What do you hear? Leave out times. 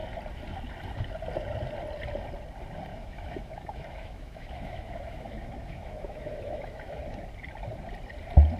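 Muffled underwater wash of water, recorded from inside a camera's waterproof housing.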